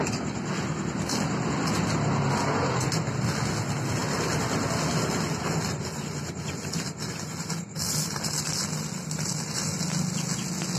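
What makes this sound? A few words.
welding arc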